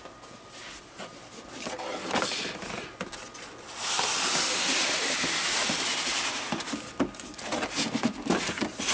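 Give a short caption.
Packaging being handled as a replica lightsaber hilt is worked out of its box.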